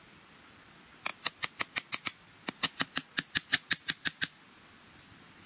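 A quick, regular run of sharp clicking notes, about six a second, starting about a second in, pausing briefly, then going on for close to two seconds more before stopping.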